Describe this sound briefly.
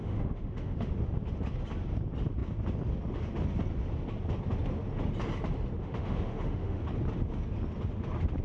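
Ban Laem–Mae Klong line train running, its wheels clattering over old, poorly maintained track, heard from an open window of the moving carriage.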